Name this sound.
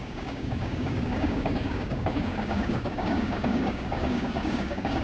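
passenger train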